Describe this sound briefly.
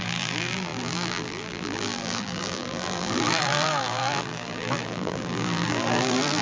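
Several motocross dirt bikes racing, their engines revving up and down, with pitches rising and falling and overlapping one another.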